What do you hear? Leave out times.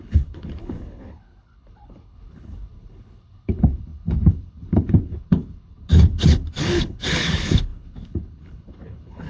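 Cordless drill/driver with a T15 Torx bit running in short bursts to back out interior trim screws, with knocks from handling the tool against the trim in between. The bursts come in two groups.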